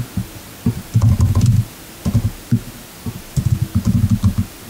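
Typing on a computer keyboard: two short runs of quick key clicks, with a few single clicks between.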